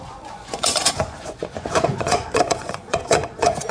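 A quick irregular run of sharp clicks and taps, about five a second, starting about a second in, as the steel-and-plastic lid of a Stanley wide-mouth vacuum food jar is gripped and unscrewed.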